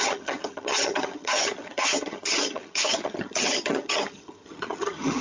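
Screwdriver turning a screw out of a Dyson vacuum cleaner's plastic housing, a short rasping stroke about twice a second.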